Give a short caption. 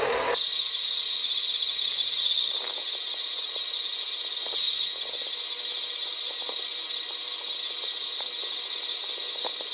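Metal-cutting bandsaw running and sawing through a block of aluminium bar stock.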